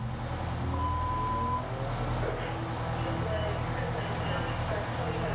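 Fire tower ladder truck's engine idling steadily, with a steady one-second beep about half a second in and indistinct voices over it.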